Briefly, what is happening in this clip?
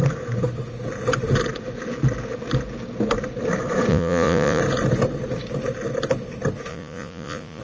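Sailboat under sail: steady rushing of wind and water.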